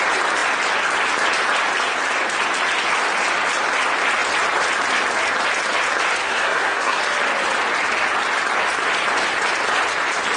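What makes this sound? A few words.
applause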